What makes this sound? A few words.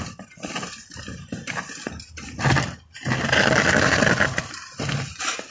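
snow plow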